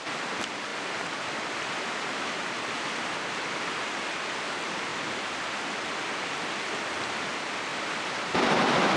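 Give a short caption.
Rushing water of a river and its creeks.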